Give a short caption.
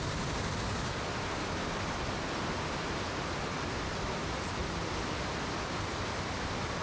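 Whitewater rapids rushing over and between granite boulders: a dense, steady roar of churning river water.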